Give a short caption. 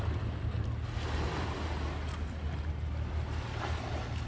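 Small lake waves lapping and splashing against a stone shoreline, with wind rumbling heavily on the microphone.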